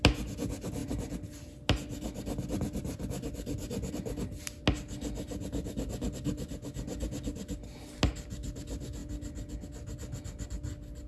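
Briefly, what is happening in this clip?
Colouring on paper: a drawing tool rubs back and forth in stretches of scribbling.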